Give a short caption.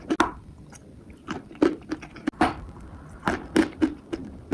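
Biting and chewing a hard block of dry eating chalk.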